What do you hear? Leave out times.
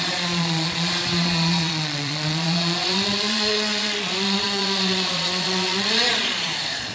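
Chainsaw cutting up a fallen tree trunk, its engine revving hard in repeated bursts as it cuts and dropping back in between.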